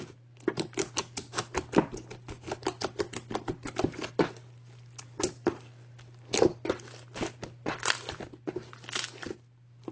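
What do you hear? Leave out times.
Pink slime with large foam beads being pressed, squeezed and poked by fingers, making runs of sharp crackling pops and clicks with short pauses between them.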